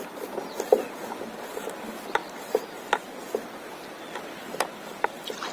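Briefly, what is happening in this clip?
Small waves lapping against a stand-up paddleboard's hull.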